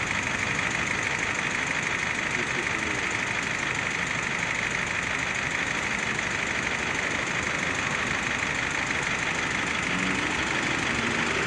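Gas-fired infrared road-marking heater (PROMARK 100) running, its burners making a steady, even hiss as it heats preformed thermoplastic on asphalt.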